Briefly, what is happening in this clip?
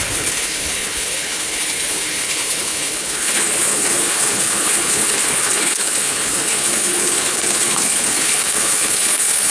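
KATO N-gauge 115 series model train running on layout track: a steady whir from its motor and wheels.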